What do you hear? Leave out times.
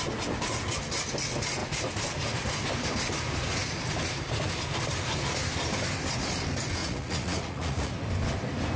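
Freight train wagons rolling past close by, their wheels clicking steadily over the rail joints over a continuous rumble.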